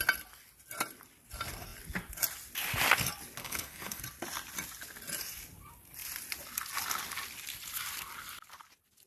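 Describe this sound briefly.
Chickens clucking, with rustling and crackling of dry weeds and dead vines being pulled up and raked.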